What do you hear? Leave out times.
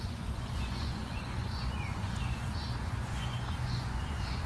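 Small birds chirping: many short high calls and quick falling notes, over a faint low rumble.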